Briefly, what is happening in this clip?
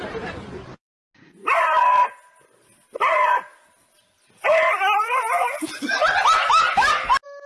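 A coyote howling.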